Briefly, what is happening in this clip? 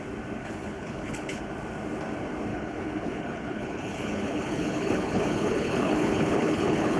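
Iyo Railway electric train approaching and running in along the platform, its running noise growing louder as the cars come alongside, with a steady low hum.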